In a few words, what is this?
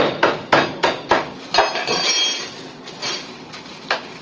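cleaver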